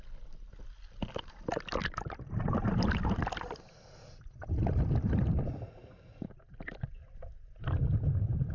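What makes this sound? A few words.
water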